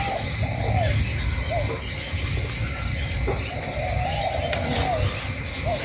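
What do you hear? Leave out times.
Garden scissors snipping amaranth stems, with a sharp click now and then, over a steady high hiss.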